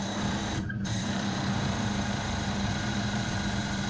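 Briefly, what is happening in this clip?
Water-cooled diamond trim saw running with a steady hum while its blade grinds through rough opal, the cutting noise dropping away briefly a few times as the stone is eased off the blade.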